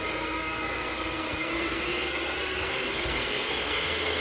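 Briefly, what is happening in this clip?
Master Chef electric hand mixer running, its beaters whisking raw eggs in a stainless steel bowl with a steady motor whine.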